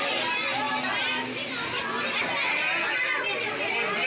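A crowd of children's voices, many boys talking and calling out over one another in a steady clamour.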